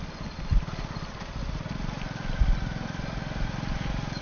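Low, pulsing rumble of a vehicle engine running, with two sharp thumps, one about a second in and one just past the middle.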